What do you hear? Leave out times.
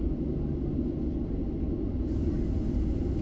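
Cabin noise inside a Boeing 737-700 taxiing: its CFM56-7B jet engines give a steady low rumble at taxi power, with a low hum running through it.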